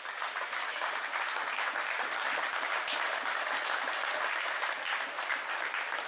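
Audience applauding, a dense and steady clatter of many hands clapping.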